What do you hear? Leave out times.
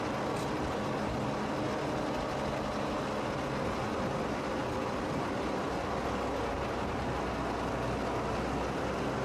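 A small diesel locomotive's engine running steadily as it hauls passenger cars along a narrow-gauge forest railway, with the rumble of the wheels on the track.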